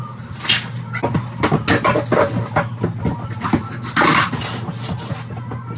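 Toys and household objects clattering and knocking as a child's playroom is tidied: a string of short knocks with a louder thump about four seconds in, over a low steady hum.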